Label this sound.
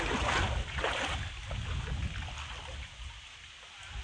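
wading water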